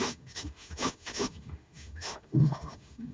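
Graphite pencil sketching on paper: a quick run of short, irregular scratchy strokes.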